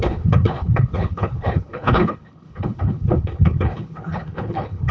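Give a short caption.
Irregular metallic clicks and knocks from hand work at the front of an engine during timing-belt removal.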